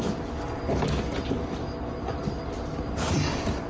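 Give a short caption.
Hard plastic body panel and tubular bumper knocking and rubbing as the bumper is worked into place through the snowmobile's front panel, a few scattered light knocks.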